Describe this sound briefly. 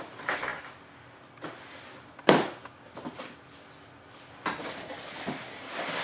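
Handling noises of a foam carry case and a large RC model truck being lifted out, set down and moved on a workbench: a run of scuffs and bumps.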